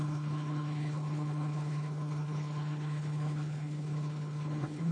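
Prusa i3 MK3S 3D printer's Z-axis stepper motors whining steadily as the X gantry travels down during its automatic homing and bed-levelling routine at the start of a print. The pitch steps up briefly near the end as the move changes.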